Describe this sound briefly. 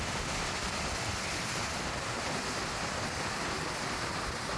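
Rough sea surf breaking and washing up a sandy beach, a continuous rushing that swells and ebbs with each wave, with wind buffeting the microphone as a low, gusty rumble underneath.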